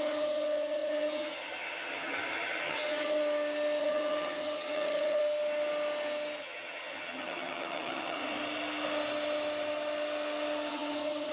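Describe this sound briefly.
Small CNC router's spindle running with a steady whine while its bit cuts lines into a wood board.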